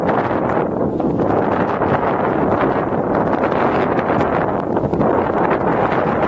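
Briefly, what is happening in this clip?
Wind buffeting the camera microphone.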